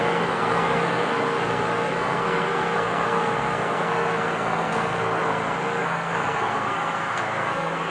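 Farm tractor's diesel engine running steadily under load as it drives off dragging logs on a rear-mounted log winch; a steady hum that fades slightly toward the end.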